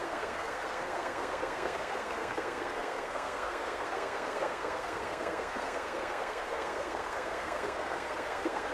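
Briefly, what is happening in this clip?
Creek water flowing in a steady, unbroken rush.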